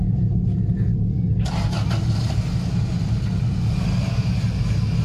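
Off-road vehicle's engine running low and steady while crawling over rocks. A broad rushing noise joins about one and a half seconds in.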